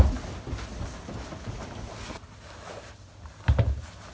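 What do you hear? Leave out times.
Shoes being taken off on a carpeted floor.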